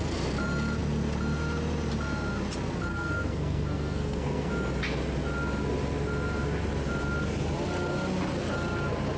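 Forklift back-up alarm beeping steadily, a little over one beep a second, over the Komatsu forklift's engine running as it travels. A couple of short metallic knocks come from the platform on the forks.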